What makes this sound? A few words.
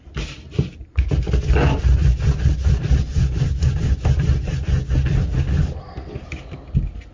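hand rubbing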